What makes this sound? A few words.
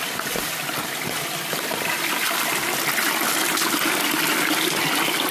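stream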